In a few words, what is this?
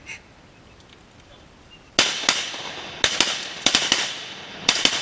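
shotgun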